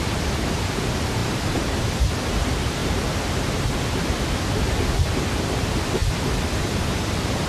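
Wind buffeting the microphone: a steady rushing noise with a fluctuating low rumble and no animal calls.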